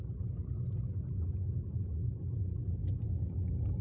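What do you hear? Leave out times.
Car driving along an unpaved road, a steady low rumble of engine and tyres.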